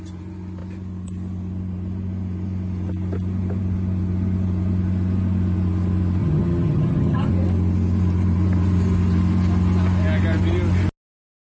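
Lamborghini Aventador Ultimae's 6.5-litre V12 idling steadily, a low even hum that grows louder and then cuts off suddenly near the end.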